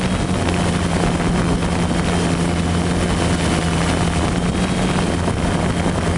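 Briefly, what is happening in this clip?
Multirotor drone's electric motors and propellers running steadily in flight, a loud even hum with wind noise on the on-board microphone.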